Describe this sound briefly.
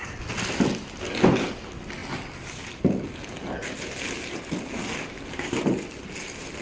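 Large plastic shopping bag rustling and crinkling as hands pull a boxed gift out of it, with irregular crackles.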